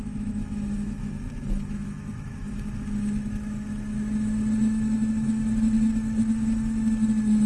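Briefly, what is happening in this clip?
Yamaha R6 sport bike's inline-four engine running at steady road revs, with wind noise.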